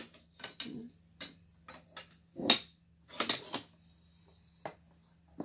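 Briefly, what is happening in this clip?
Metal chair tubes clinking and knocking against each other as the frame pieces are handled and pushed together: a string of separate sharp clicks.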